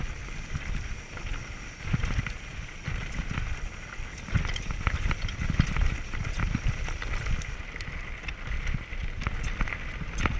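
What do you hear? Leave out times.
Scott mountain bike rolling over a loose, rocky trail: tyres crunching over stones, with constant rattling and knocking from the bike and a low wind rumble on the microphone.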